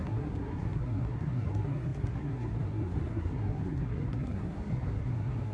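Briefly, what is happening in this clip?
Tram running at steady speed, heard from inside the car: a continuous low rumble of wheels on rail with a steady hum and a few light scattered ticks.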